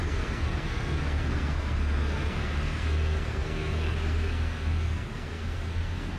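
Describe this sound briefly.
Steady low rumble of road traffic, with a crow cawing now and then.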